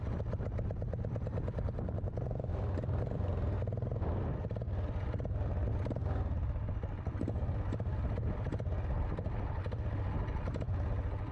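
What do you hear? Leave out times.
A 212 cc single-cylinder four-stroke engine on a motorized bicycle running steadily while the bike is ridden along, with a constant low hum and a rushing noise over it.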